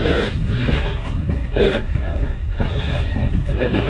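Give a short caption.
A man breathing hard as he moves stooped through a low, narrow tunnel, with irregular scuffing and rustling of his steps and clothing close to the microphone over a steady low rumble.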